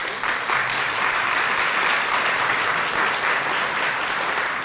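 Audience applauding: steady clapping from many hands that starts right away.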